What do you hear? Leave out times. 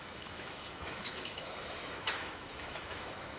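Light handling sounds from a hard-shell fillet knife carrying case as its contents are lifted out.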